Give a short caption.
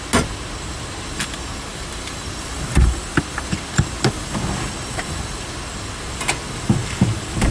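Irregular knocks and clatters from handling camp-kitchen gear: a plastic cooler-box lid and items set on a metal camp table.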